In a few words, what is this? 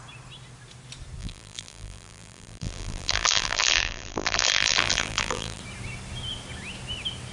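rifle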